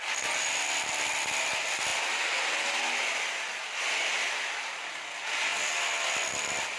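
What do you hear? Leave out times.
Corded electric drill boring holes into a plastered masonry wall at floor level. It runs in long stretches, with a few short pauses where the motor slows and spins back up as the bit is moved to the next hole.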